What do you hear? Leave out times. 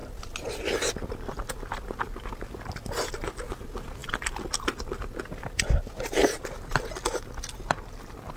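Close-miked chewing and wet mouth sounds of a person eating soft tomato-and-egg rice with red-braised pork belly, in irregular bites. Sharp clicks and light scrapes of a metal spoon against a glass bowl come in between.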